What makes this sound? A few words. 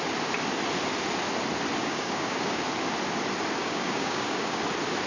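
river rapids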